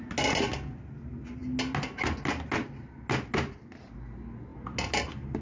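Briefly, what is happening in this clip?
A perforated stainless-steel colander clinking and clattering against a steel tray as it is handled and set down.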